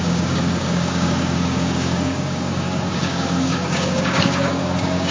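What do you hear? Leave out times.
Hydraulic sheet-pile press rig running steadily as it presses a steel sheet pile down into stiff clay: a low, even engine drone.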